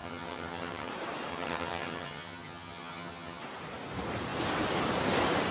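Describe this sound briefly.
Sea surf washing over shoreline rocks: a steady rush of water.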